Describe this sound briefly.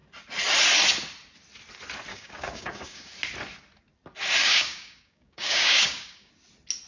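Paper being sliced with a Smith & Wesson Extreme Ops folding knife blade.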